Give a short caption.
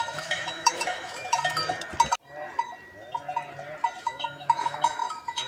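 Cowbells on walking cows clanking. Several bells at different pitches ring over one another.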